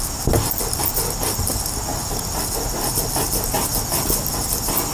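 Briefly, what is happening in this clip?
Graphite pencil sketching lightly on drawing paper.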